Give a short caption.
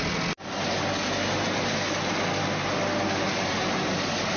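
Tractor engine running steadily under load, driving a Fimaks forage harvester that chops maize stalks and blows them into a trailer: a loud, continuous machine drone with strong steady tones.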